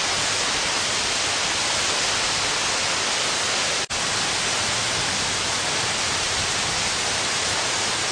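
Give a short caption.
Steady rush of a tall waterfall, about 50 metres high, falling water making an even, unbroken noise.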